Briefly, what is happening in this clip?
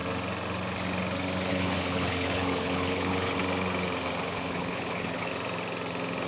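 Small single-cylinder engine of a walk-behind gasoline rotary lawn mower, running steadily as the mower is pushed through grass.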